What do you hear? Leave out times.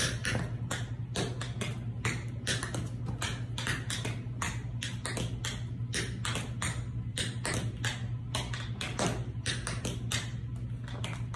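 Tap dancing.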